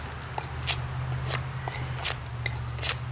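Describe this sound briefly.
Bark River Bravo 1.5 knife, A2-steel blade, shaving down a wooden bow-drill spindle.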